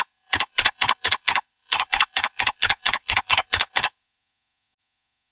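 Computer keyboard typing: about sixteen quick keystrokes at an even pace, each a short press-and-release click, stopping about two-thirds of the way through.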